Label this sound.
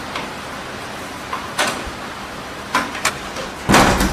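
door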